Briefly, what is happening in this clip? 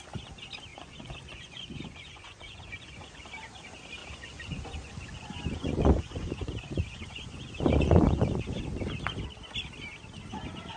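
A brood of young gamefowl chicks peeping continuously, many high, rapid cheeps overlapping into a steady chorus. A few dull thumps and knocks break in.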